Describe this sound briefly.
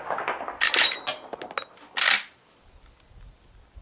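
A single .45-70 rifle shot, a 405-grain hard-cast load set off by a magnum pistol primer.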